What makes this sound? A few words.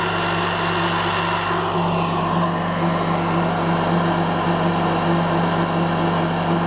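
pulse jet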